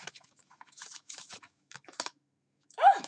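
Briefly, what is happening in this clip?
A deck of tarot cards being shuffled and handled by hand: a run of short, dry papery rustles and snaps.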